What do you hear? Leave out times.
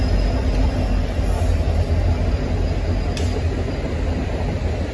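Long freight train of loaded coal cars rolling past on a curving track: a steady rumble and clatter of steel wheels on the rails.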